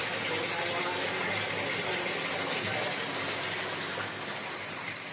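Water from a submersible well pump pouring out of two pipes and splashing into a concrete tank: a steady rushing splash that grows quieter near the end.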